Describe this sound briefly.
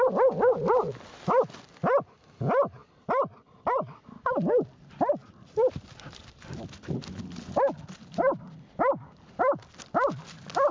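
Hunting laika barking at an animal's burrow.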